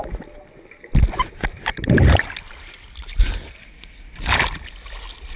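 Pool water splashing and sloshing right against a camera held at the surface during swimming, in surges about once a second with quieter gaps between.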